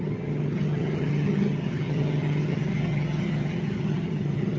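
Motor of a small wooden river boat running steadily at cruising speed.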